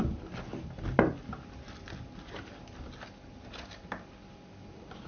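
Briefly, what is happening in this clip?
Raw potato, onion and carrot pieces being moved and pressed into a metal baking tray by hand: scattered soft taps and clicks.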